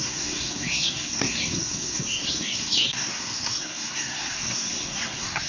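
Rural outdoor ambience: a steady high insect drone with scattered short bird chirps. A sharp click comes about a second in, and a few lighter ticks near the end.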